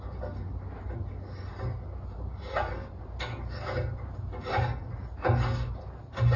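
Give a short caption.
A helicoil thread insert being wound by hand into a freshly tapped, previously stripped bolt hole with its installation tool.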